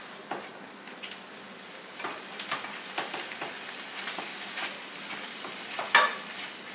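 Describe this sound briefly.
Food sizzling in a frying pan on the stove while a utensil stirs it, with irregular scrapes and clacks of the utensil against the pan.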